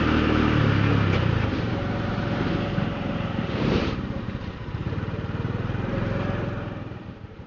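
Honda Cross Cub's small single-cylinder engine running at low road speed, with wind and road noise on the onboard microphone. It eases off about a second before the end, and there is a sharp click just before the end.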